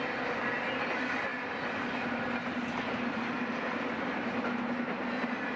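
BNSF intermodal freight train's articulated well cars rolling by: a steady rumble and rattle of steel wheels on rail, with a faint steady wheel whine over it.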